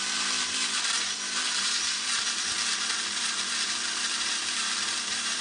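Electric mixer grinder running steadily and loudly, grinding mango pieces into a smooth puree in its stainless steel jar.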